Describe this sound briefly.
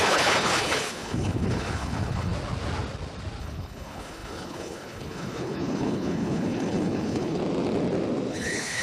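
F-35B Lightning II's jet engine running at high power for a ski-jump takeoff: a rushing roar with a high whine.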